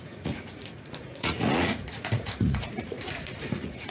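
Cardboard shipping case being handled on a table: short rubbing and scraping, the longest about one and a half seconds in, with a few light knocks.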